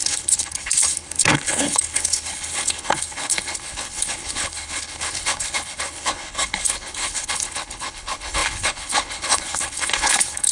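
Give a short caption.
Cattle dog at play close to the microphone, with metallic jingling and scattered clicks and rustles.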